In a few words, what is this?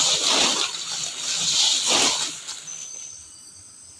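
palm fronds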